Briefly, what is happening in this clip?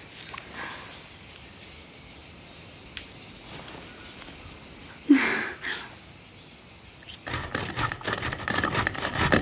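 Insects chirring steadily in a high, even drone.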